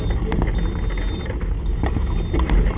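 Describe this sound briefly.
Gusty wind rumbling on the camera microphone over choppy water slapping against a small boat's hull.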